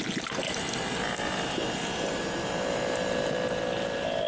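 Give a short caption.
Small battery-powered pump of a tabletop desktop waterfall fountain, running on two AA batteries, humming steadily as it starts up, with a faint trickle of water running down the tiers.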